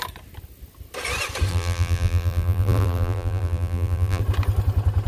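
A Honda ATV's single-cylinder engine is started about a second in, catches at once and settles into a steady idle with an even, rapid low pulse.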